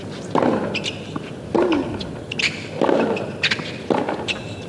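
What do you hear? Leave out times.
Tennis rally on a hard court.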